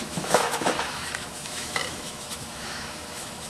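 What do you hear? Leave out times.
Steel tie wire being handled and twisted around wet fibreglass exhaust wrap on a header: a few light metallic clicks and scrapes, scattered through, over a low background hiss.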